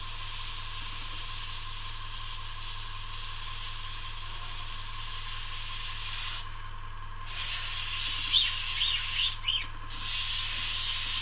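Airbrush spraying into a paper towel during cleaning, in hissing bursts: one long spray of about six seconds, then two shorter ones with brief gaps. A steady low hum runs underneath.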